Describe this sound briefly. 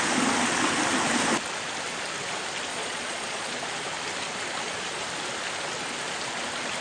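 Mountain brook below a karst spring rushing and splashing over rocks in a steady, full rush of water.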